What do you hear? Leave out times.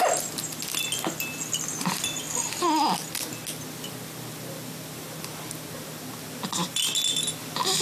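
Dangling toys on a baby's activity play gym jingling and chiming as the infant bats and kicks at them.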